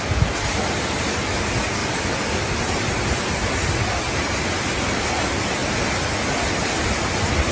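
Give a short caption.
Steady, loud hiss like static or rushing water, unchanged throughout, with a few soft low thumps scattered through it.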